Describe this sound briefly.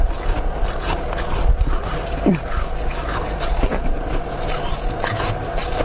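Close-up crunching and scraping of freezer frost and hard ice, many short irregular crunches over a steady hum.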